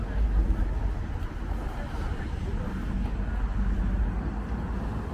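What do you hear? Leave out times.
City street traffic.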